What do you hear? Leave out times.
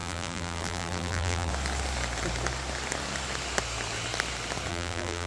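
Steady rain falling.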